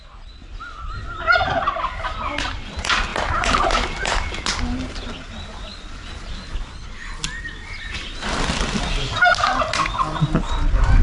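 Male turkey gobbling in rattling bursts, first about a second in and again about nine seconds in.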